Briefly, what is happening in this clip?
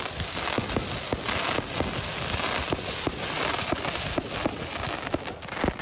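Fireworks display.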